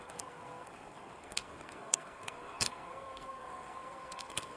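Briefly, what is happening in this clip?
Hands and tools working on the wiring inside a MIG welder's cabinet.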